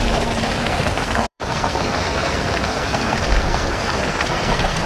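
Cauliflower pakoda batter deep-frying in hot oil in a kadai over a wood fire: a steady sizzle with fine crackling, and faint voices in the background.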